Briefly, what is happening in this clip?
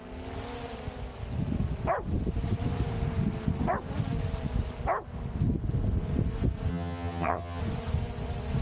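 Steady multi-tone whine of a quadcopter drone's propellers.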